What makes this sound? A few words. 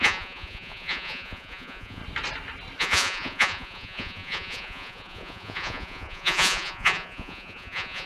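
steam engine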